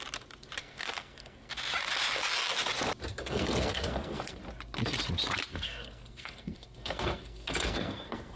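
Food being handled and shifted around in a refrigerator: rustling of packaging with irregular knocks and clatters that come and go in bursts.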